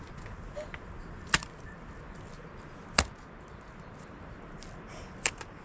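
Three sharp knocks of hard objects struck together, about one and a half to two seconds apart, with a few fainter ticks between.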